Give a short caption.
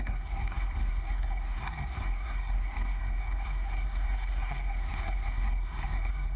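2009 BMW R1200GS Adventure's flat-twin boxer engine running steadily at low speed as the bike climbs a dirt trail, with no pauses or sharp knocks.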